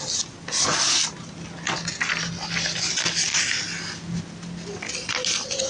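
Paper rustling as notebook pages are turned and pressed flat by hand, with several sharp crackles of the paper.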